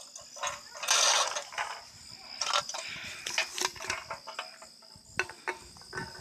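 Insects calling in a steady, high, unbroken hum, with scattered clicks, knocks and rustles of handling. The loudest is a short rustle about a second in.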